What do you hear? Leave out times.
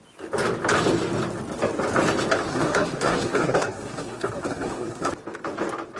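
Two-wheel hand truck loaded with a pickup door rolling out over concrete.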